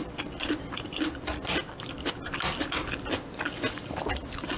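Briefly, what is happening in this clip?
Close-miked chewing of cheese-and-egg kimchi fried rice, with many wet mouth clicks and smacks.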